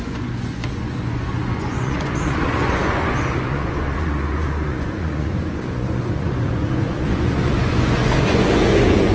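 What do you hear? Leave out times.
Low motor-vehicle engine rumble with no speech.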